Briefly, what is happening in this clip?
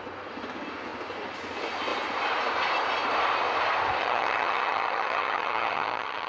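Diesel passenger train running past on a rural line.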